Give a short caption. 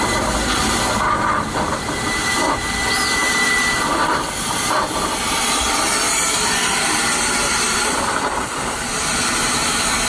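Steady, loud hissing and rushing noise.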